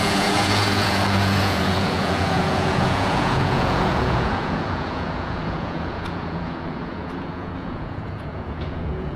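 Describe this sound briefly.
Motor vehicles passing on a street, their engine hum and tyre noise swelling and fading.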